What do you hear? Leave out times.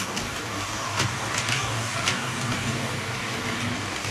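Two TT-scale model railcars of the ČD class 850 running on track: a steady electric motor hum with frequent light clicks of wheels over rail joints and turnouts.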